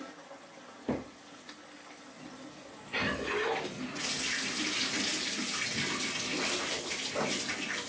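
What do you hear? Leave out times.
Water running hard through plumbing just turned back on for a newly reset toilet.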